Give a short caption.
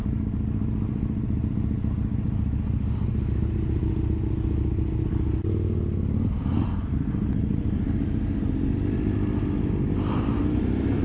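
Triumph Tiger Explorer 1200's three-cylinder engine accelerating through the gears, its pitch rising and dropping back at each upshift, over steady wind and road rumble.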